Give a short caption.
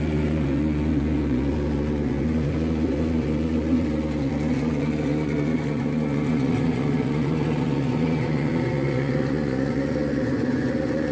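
Suzuki GS1100E's air-cooled inline-four engine idling steadily on a little choke, running evenly on its first start after 24 years of storage.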